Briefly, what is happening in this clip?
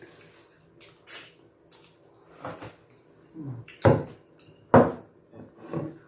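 Close-miked eating of light soup and fufu by hand: irregular wet chewing, lip smacks and slurps of soup.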